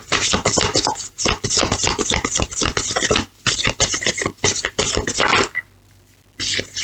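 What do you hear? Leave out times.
A deck of tarot cards being shuffled by hand: a soft, rapid run of card flicks and riffles.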